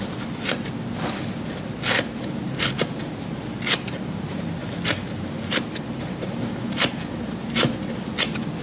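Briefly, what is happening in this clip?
The dry, soft foam side of a kitchen sponge being ripped apart by hand into small pieces.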